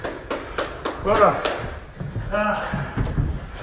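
Short bursts of a man's voice without clear words. Through the first two seconds there is a run of quick taps and knocks.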